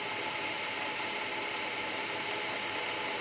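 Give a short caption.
Small milling machine running steadily with a whine, its spindle drilling and end-milling the brass cylinder block of a model steam engine.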